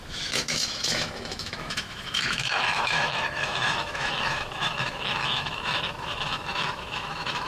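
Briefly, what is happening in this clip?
Marbles running through a Gravitrax marble run on plastic track pieces and metal rails.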